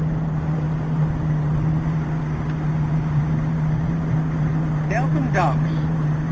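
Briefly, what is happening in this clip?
Small boat's outboard motor running steadily under way.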